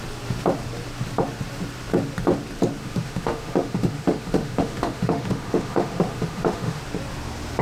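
Knife chopping on a cutting board in a quick run of knocks, about three a second, as raw seafood is cut for sashimi.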